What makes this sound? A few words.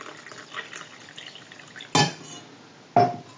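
water pouring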